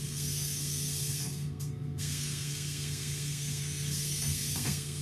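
MAN Lion's City city bus's diesel engine idling steadily while the bus stands, with two hisses of compressed air from its pneumatic system, about half a second in and again about four seconds in.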